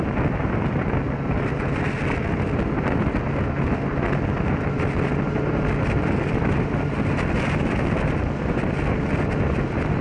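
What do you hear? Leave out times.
Motorcycle riding at a steady speed, with loud wind buffeting rumbling on the helmet microphone and the engine's steady hum faintly underneath.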